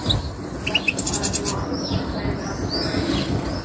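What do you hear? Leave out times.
European goldfinches chirping and twittering in short, high calls.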